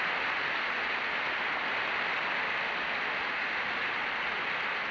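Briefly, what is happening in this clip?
Large audience applauding steadily.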